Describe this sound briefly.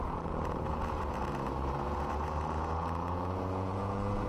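Racing kart engines at race pace, close to the microphone.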